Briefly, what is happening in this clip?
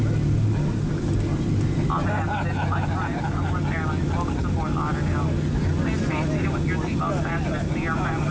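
Steady low drone of a jet airliner's engines heard from inside the cabin while taxiing.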